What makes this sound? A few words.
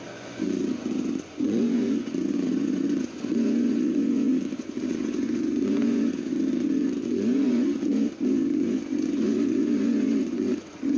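dirt bike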